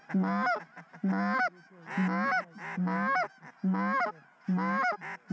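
Canada goose call blown by a hunter: a steady run of seven loud honks, a little more than one a second, each breaking from a low note up to a high one.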